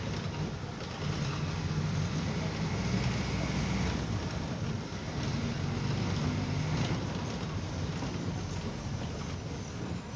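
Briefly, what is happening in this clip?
A bus engine running steadily, a low drone under a constant hiss of road noise.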